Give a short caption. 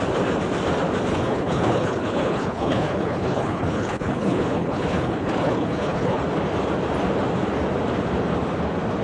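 Freight train of open-top hopper cars rolling steadily past: a continuous rumble of steel wheels on rail, with repeated clicks as the wheels cross rail joints.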